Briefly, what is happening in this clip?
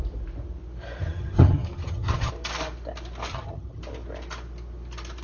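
Kitchen handling noises.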